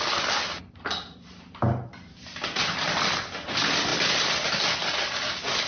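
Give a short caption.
Sheets of packing paper rustling as ceramic mugs are wrapped, in long stretches with short pauses.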